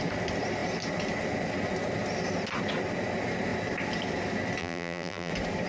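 Oiled hands pressing and patting msemen dough flat on a stone countertop: soft squishing with scattered light taps, and one sharper click about two and a half seconds in.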